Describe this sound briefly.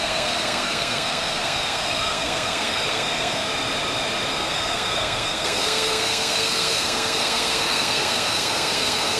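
F-35 Lightning II's Pratt & Whitney F135 turbofan engine running.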